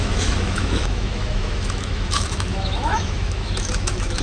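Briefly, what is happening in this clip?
Outdoor street ambience: a steady low rumble with scattered small clicks and faint short sounds over it.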